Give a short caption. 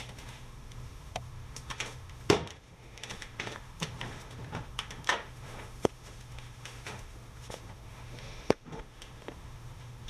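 Scattered clicks, taps and rustles from a laptop power cord and AC adapter being handled and set down on a table, over a steady low hum.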